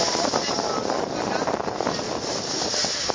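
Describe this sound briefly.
Wind buffeting the microphone and water rushing past a moving passenger boat.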